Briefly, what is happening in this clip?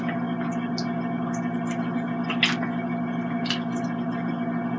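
A spoon stirring thick chili in the stainless steel inner pot of a 3-quart Instant Pot Duo Mini on the sauté setting: soft squelching with many scattered small clicks and pops. A steady low hum runs underneath.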